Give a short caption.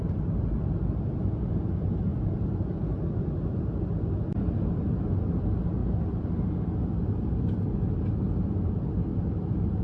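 Steady low cabin drone of a Boeing 777-300ER in cruise: the even rush of airflow and engine noise heard inside the passenger cabin.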